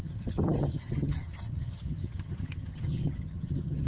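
Footsteps and phone-handling noise from someone walking along a concrete sidewalk while filming, with an irregular low rumble and a louder thump about half a second in.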